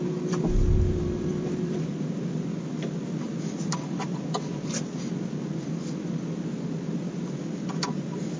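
Light clicks and taps of metal parts as a bandsaw's roller guide bearing assembly is slid and adjusted by hand, a scattered handful bunched near the middle and one more near the end. A soft low thump comes about half a second in, over a faint steady hum.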